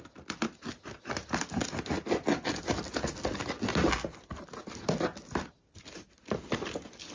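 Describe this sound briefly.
Scissors slicing through packing tape on a cardboard box, the tape tearing and the cardboard flaps scraping as they are worked open.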